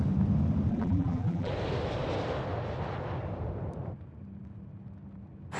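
Porsche Macan Electric sliding on sand, its tyres throwing up spray. There is a deep rumble at first, then a hissing rush of sand for about two and a half seconds. A sudden loud rush of spray comes about a second from the end.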